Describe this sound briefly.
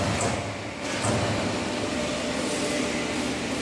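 Euromac MTX Plus CNC punching machine at work.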